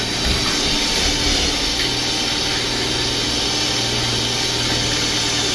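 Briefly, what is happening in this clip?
A handheld power tool running with a steady whine in two long runs.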